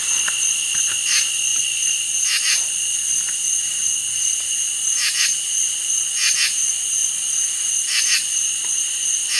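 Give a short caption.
Summer evening insect chorus: steady high-pitched trilling and buzzing.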